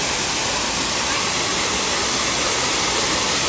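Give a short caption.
Waterfall pouring into a rock pool: a steady rush of falling water that grows slightly louder as it goes on.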